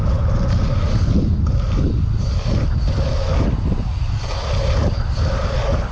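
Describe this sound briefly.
Wind rushing over the camera microphone and the tyres of a BMX bike rolling fast over a wet track surface, one steady loud roar.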